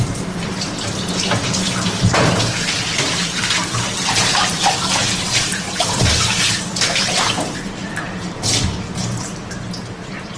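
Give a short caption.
Tap water running into a stainless-steel sink while steel plates, pots and utensils are scrubbed and rinsed, with frequent sharp clanks of metal dishware knocking together.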